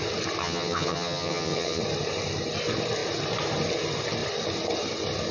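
Sugar syrup boiling hard in an open aluminium pot with rasgullas in it: steady bubbling with small pops now and then.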